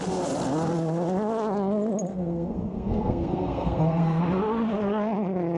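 Rally car engine at full attack on a gravel stage. The engine note climbs and drops repeatedly as the driver shifts gears and lifts, over a hiss of tyres and gravel.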